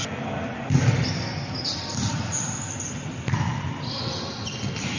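A volleyball being struck and bouncing, several sharp smacks about a second apart that echo in a large sports hall.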